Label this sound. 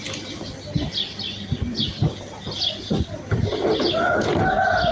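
bird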